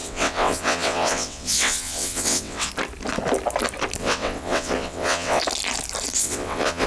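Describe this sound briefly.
Close-miked chewing of chewy jjolmyeon noodles with crunchy bean sprouts, a dense run of wet clicks and crunches.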